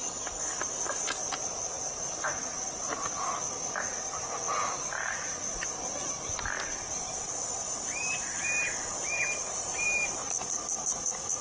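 Insects trilling in one steady high drone that breaks into quick pulses near the end, with four short chirps about two-thirds of the way through.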